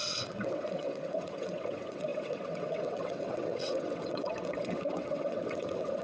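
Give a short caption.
Underwater sound of scuba divers' breathing through their regulators: irregular bursts of hissing and bubbling over a steady underwater drone.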